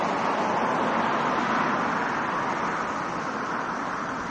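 Road traffic on a multi-lane street: cars passing, a steady rush of tyre and engine noise that slowly fades over the last two seconds.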